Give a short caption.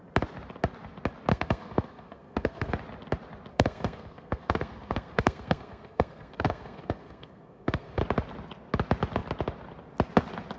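Fireworks display going off: many sharp bangs and crackles in rapid clusters, with a few short lulls.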